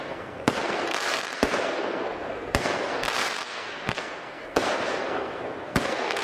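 Consumer firework battery (Pyro Austria 'Black Mamba' cake) firing shot after shot, about once a second. Each sharp bang is followed by a hissing, crackling tail from the bursting golden stars.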